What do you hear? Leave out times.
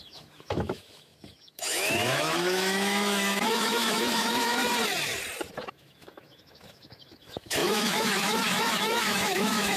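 Electric hand planer shaving the high spots off a warped toon-wood plank to straighten it, in four passes. Each pass is a motor whine that starts and stops; the first rises in pitch as the motor spins up, and the pitch wavers as the blade bites into the wood.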